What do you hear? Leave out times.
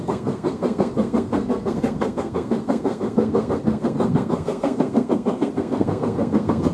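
Steam locomotive exhaust beats from BR Standard 9F no. 92214, a two-cylinder 2-10-0, pulling away from a station.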